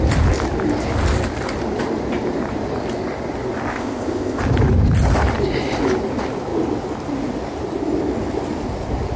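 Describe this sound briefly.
Domestic pigeons cooing over and over, with gusts of wind buffeting the microphone several times.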